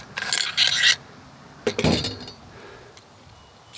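Metal parts of a Beretta A300 Outlander shotgun's action sliding and scraping against each other during field-stripping. About two seconds in there is a clack with a short metallic ring as the receiver is set down on the wooden table, followed by a few faint ticks.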